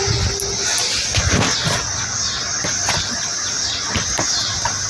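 Phone handling noise: scattered clicks and rubbing over a steady hiss, with one louder knock about one and a half seconds in.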